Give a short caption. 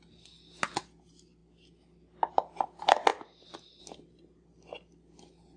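Hard plastic parts of a Play-Doh toy set clicking and knocking as they are handled and fitted together, the blue extruder tube pushed into the grey base. The clicks come scattered.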